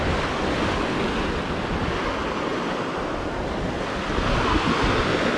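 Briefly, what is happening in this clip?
Sea surf washing onto a sandy beach.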